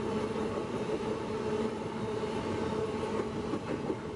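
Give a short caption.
Empty iron-ore freight wagons rolling past at speed: a steady, loud noise of steel wheels on the rails with a steady ringing tone running through it.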